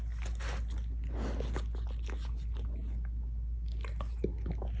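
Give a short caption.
Basset hound chewing and tearing an empty cardboard paper towel tube: irregular crunching and ripping of the cardboard, with short pauses between.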